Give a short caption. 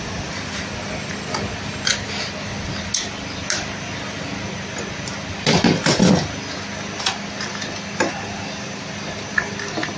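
Hand tools and engine-bay parts clicking and knocking as pliers and hands work at hoses and connectors on a BMW N63 V8, the hoses stuck fast. Scattered single clicks over a steady low hum.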